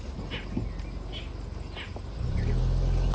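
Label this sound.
car engine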